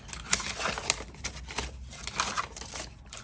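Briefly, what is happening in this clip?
Paper US one-dollar bills rustling and crinkling as a stack of them is handled and shuffled by hand, in many short, irregular rustles.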